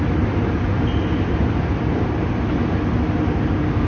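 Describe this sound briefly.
Moving walkway running with a steady mechanical hum and low rumble.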